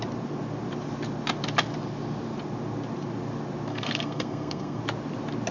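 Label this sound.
computer keyboard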